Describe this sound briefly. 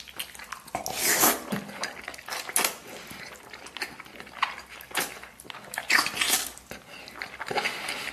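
Close-miked eating: a man bites into and chews soft, fatty braised pork belly, giving irregular wet mouth sounds with a few louder bursts.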